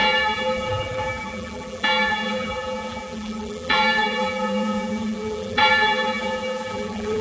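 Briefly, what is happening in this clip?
A church bell being rung.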